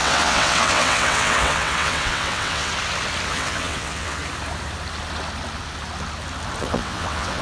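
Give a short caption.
Small waves lapping on a gravel shore of calm bay water.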